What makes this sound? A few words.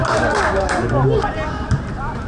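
clapping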